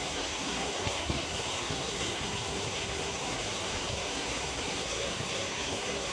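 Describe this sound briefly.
Steady rush of muddy floodwater flowing fast over a rocky riverbed, released through opened dam gates.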